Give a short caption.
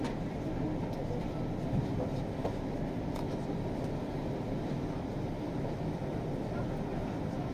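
VAL 208 rubber-tyred automated metro train standing at a station platform, with a steady hum and rumble of its equipment.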